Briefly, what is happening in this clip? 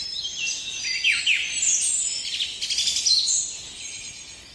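Birds chirping and singing, faint: a stream of short high chirps and trills.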